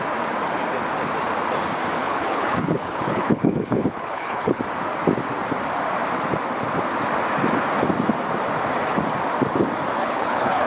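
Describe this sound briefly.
Road traffic going by slowly: the boxer-twin engines of police BMW R1200RT motorcycles and a coach passing close.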